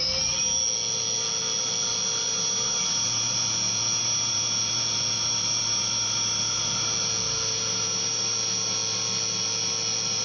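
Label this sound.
CNC mill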